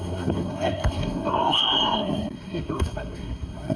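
A krachtbal ball thudding on the grass pitch a few times, with players shouting in the middle.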